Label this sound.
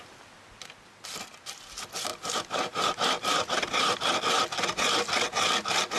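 bow saw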